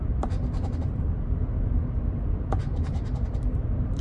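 Edge of a poker chip scraping the coating off a scratch-off lottery ticket in short bursts of quick strokes, about half a second in and again near three seconds.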